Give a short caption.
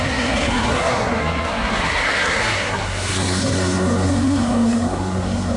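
A motor vehicle passing on the road.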